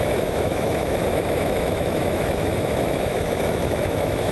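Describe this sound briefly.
A microlight trike's engine and pusher propeller running steadily in cruise, mixed with the rush of airflow in flight.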